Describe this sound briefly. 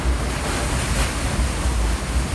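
Subway train running through a station without stopping: a loud, steady rumble of steel wheels on the rails with a few sharp clacks, fading slightly as the last car pulls away. Heavy wind rumble on the microphone is mixed in.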